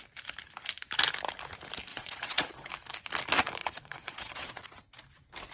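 Wrapper of an NBA Hoops basketball-card pack being torn open and crinkled by hand, a run of crackly rustles that is loudest about one and a half and three and a half seconds in and dies away near the end.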